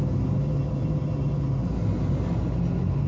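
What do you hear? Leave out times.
Hitachi Sumitomo crawler crane's diesel engine running under load as it works a dredging grab bucket, its pitch and loudness rising and falling with the operator's control movements.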